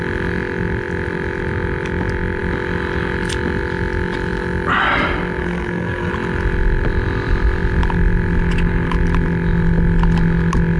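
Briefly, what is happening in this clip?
Gear being handled aboard a plastic kayak.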